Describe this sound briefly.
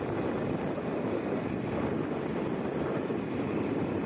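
Steady rush of wind and road noise from a moving vehicle.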